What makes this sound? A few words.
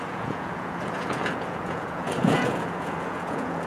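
truck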